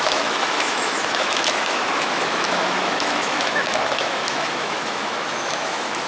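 Steady rushing noise of a bicycle ride on a paved park path: wind and tyre rumble, with a few light clicks scattered through.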